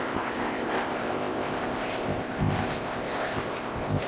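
Steady rushing wind buffeting the microphone, with a few faint ticks.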